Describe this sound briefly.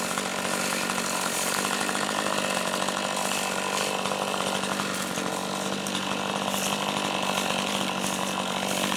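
Chainsaw running steadily at a near-constant pitch.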